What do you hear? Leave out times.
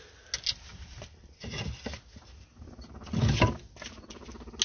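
Guinea pigs scuffling and rustling in wood-shaving bedding.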